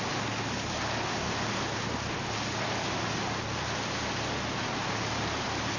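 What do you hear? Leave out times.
A boat's engine running steadily under way, a low even hum, under loud rushing wind and water noise.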